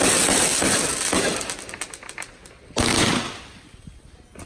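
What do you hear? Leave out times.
Consumer fireworks going off.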